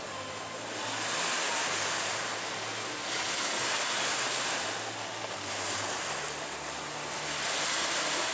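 Waves washing in, swelling every couple of seconds, with a faint steady low hum underneath.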